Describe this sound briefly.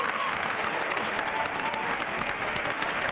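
Large crowd applauding steadily, with a few faint calls rising above the clapping.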